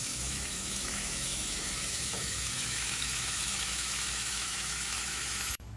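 Squid, petai beans and chillies sizzling hard in a hot wok while a spatula stirs them, a steady hiss. The sizzle cuts off suddenly near the end.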